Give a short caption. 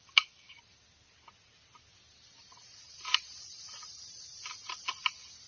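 Knife cutting a small red onion on a small wooden cutting board, with a few sharp clicks of the blade against the board.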